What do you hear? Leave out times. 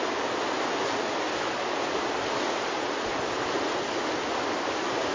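Whitewater churning in a river hole, a steady rushing that stays the same throughout.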